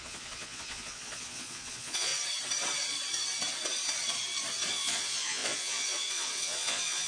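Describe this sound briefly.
Lego Technic vehicle's electric motors and plastic gear train running, a steady high whine with fast clicking from the gears.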